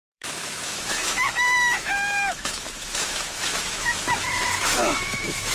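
A rooster crows once, starting about a second in, and chickens cluck, over steady rustling of leaves and branches as someone pushes through dense brush.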